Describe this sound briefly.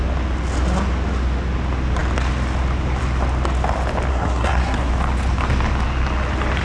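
Inline roller hockey rink: a steady low rumble under the clatter of skate wheels on the sport-court floor and scattered stick-and-puck knocks.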